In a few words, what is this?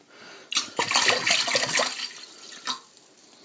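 water tap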